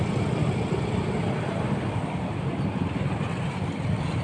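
Steady road traffic noise from close range: motorbike and car engines running in slow traffic.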